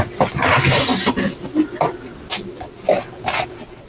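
Handling noise of a sheet of material and small kit pieces moved about in the hands: rustling for about the first second and a half, then three or four separate sharp clicks.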